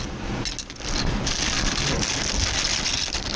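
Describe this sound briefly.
Clear plastic bag crinkling and rustling as it is handled, in bouts broken by a few short pauses.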